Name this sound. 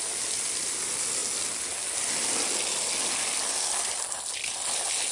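hose water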